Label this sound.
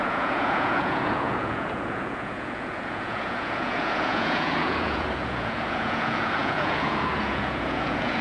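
car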